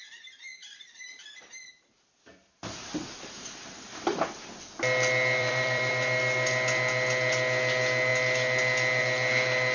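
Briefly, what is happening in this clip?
A motorised seed-tray conveyor running with a steady hum, while water sprays from an overhead bar onto trays of sprouted rice seed passing beneath: the trays being showered with strong acidic electrolyzed water to disinfect them.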